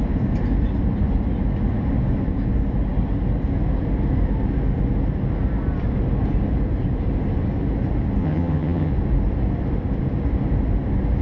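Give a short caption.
Steady, loud cabin noise of an Airbus A319 on descent: the low rumble of the engines and the rush of air past the fuselage, heard from a window seat over the wing.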